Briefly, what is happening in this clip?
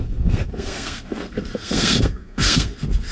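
Handling noise of a wooden table and seat cushions being moved about in the cramped camper.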